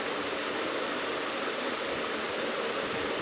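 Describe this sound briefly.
Steady hiss-like background noise with no distinct events.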